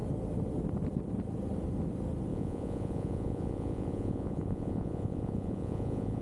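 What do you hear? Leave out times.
Motorcycle on the move: a steady rush of wind and road noise with no distinct engine note.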